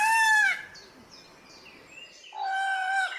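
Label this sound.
peacock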